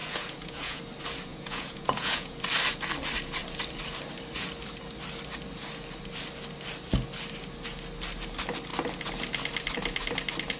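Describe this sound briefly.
Plastic spatula stirring and pressing graham cracker crumbs moistened with condensed milk in a glass bowl.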